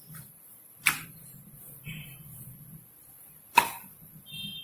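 Two sharp knocks, one about a second in and one near the end, as roti dough is rolled and handled on a marble rolling board, over a faint low hum.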